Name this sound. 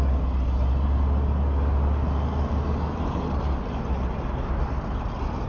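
car engine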